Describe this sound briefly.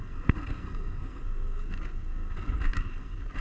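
Mountain coaster sled running down its steel pipe rail: a continuous rolling rumble from the wheels on the tube, with a steady higher whir and frequent sharp knocks and clacks at irregular intervals.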